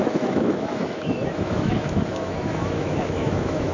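Skis sliding over packed snow while skiing downhill, with wind rushing on the microphone.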